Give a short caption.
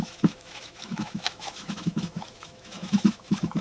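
A Siberian husky eating raw pumpkin pulp and seeds.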